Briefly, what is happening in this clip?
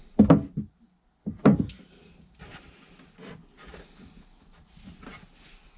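Wooden panels of an under-sink unit being set into a plywood cupboard.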